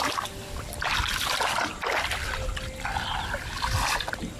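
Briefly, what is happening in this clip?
Shallow water splashing and sloshing as weeds are pulled and feet step in a flooded paddy.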